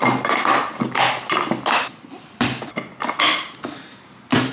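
Snap-lock lids being clicked shut on glass meal-prep containers and the containers set down and stacked on a stone worktop: a quick run of sharp plastic clicks and glassy clacks, with louder knocks about two and a half seconds in and again near the end.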